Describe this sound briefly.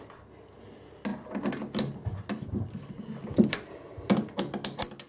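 Metal clinks, knocks and scrapes of hands handling a steel workpiece and the chuck jaws while setting the work up in a lathe's four-jaw chuck. The sounds come as scattered knocks.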